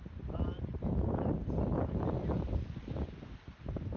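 Wind gusting across the microphone, swelling about half a second in and easing off near the end.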